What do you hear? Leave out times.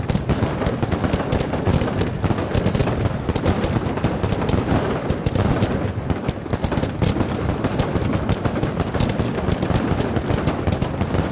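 Pyroland Compazz Willows, a 125-shot 25 mm fireworks compound cake of five batteries, firing in a rapid, unbroken volley of launches and gold willow shell bursts.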